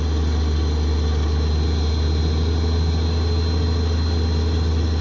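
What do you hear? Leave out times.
A heavy engine running steadily at a constant speed: a deep, even hum with no change in pitch or level.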